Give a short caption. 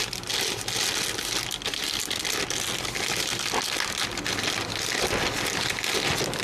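Irregular crinkling and rustling with scattered sharp clicks and knocks, from hands handling a cabin air filter and its wrapping during a filter change.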